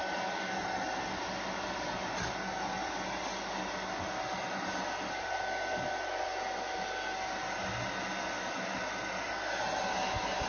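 Handheld hair dryer running steadily while blow-drying a wet dog's coat: an even rush of air with a steady tone over it. One sharp click about two seconds in.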